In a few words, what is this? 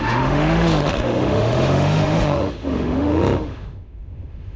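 car engine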